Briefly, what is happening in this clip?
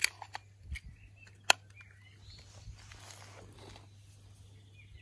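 Birds chirping, with a pigeon cooing, and a few sharp clicks as the model locomotive is handled.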